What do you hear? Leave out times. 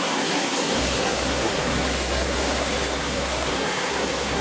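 Waterfall and river rapids rushing, a steady loud roar of water.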